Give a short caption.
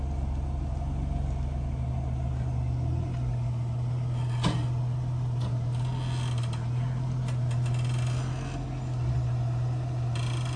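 Off-road 4x4 running steadily.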